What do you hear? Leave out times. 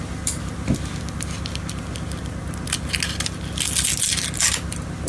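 Foil wrapper of a Kinder Surprise chocolate egg crinkling faintly as fingers pick at it and peel it back, in short scattered crackles.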